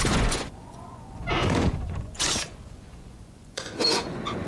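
A loud sound fades out in the first half second. Then come a few short, soft thuds, and a sharp click about four seconds in.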